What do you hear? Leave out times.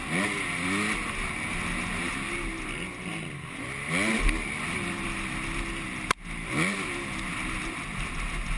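Motocross bike engine heard from on board, revving up and falling back again and again with throttle and gear changes. There is one sharp knock late on.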